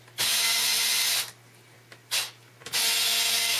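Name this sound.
desoldering gun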